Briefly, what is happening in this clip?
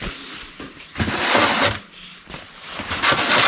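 Handling noises under the hood.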